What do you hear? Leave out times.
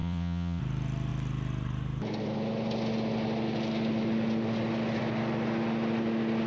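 Bad Boy Elite zero-turn mower engine running steadily as the mower drives along, growing louder as it comes closer.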